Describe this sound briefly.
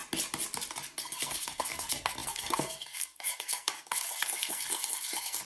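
A utensil stirring thick yogurt tzatziki in a stainless steel bowl.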